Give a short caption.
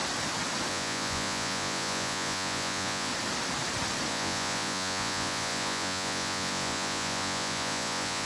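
Steady rushing of a small stream, an even, unbroken wash of water noise.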